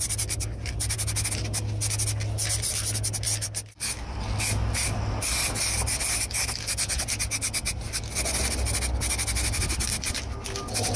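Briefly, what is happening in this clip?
Aerosol spray paint can hissing in many short bursts as metal parts are painted, over a steady low rumble.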